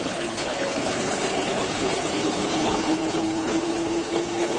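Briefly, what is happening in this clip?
Electric commuter train pulling away from the platform: a steady rumble with a brief wheel squeal.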